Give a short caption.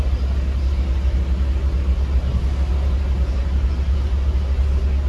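Ford E150 van's engine running at idle, a steady low rumble heard inside the cabin.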